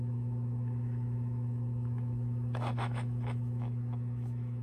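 A steady low electrical hum with overtones, and a few faint light clicks and scrapes about three seconds in.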